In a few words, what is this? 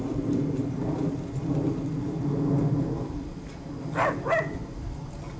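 dog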